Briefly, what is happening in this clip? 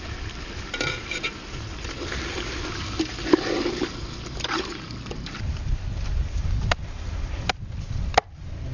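Liquid poured into a metal cooking pot and stirred with a metal ladle, the ladle scraping against the pot.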